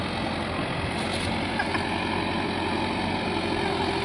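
Diesel farm tractor engine idling steadily.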